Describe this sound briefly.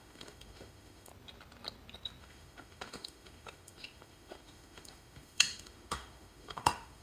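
Close-up chewing of dry clay chunks, with sharp crunches as the clay is bitten and ground between the teeth. The crunches come in quick runs.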